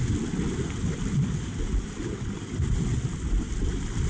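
Wind buffeting the microphone in an uneven low rumble, with sea water washing over shoreline rocks.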